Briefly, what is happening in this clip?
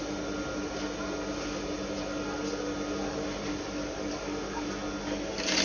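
Industrial straight-stitch sewing machine, its motor humming steadily, with three short runs of stitching.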